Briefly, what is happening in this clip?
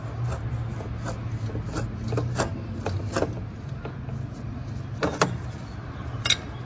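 Metal clicks and knocks as a stuck, seized A/C compressor on a 2004 Dodge Ram is rocked and worked loose from its mounting by hand. A steady low hum runs underneath.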